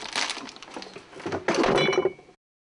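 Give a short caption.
Plastic snack bag crinkling as it is pulled open and handled.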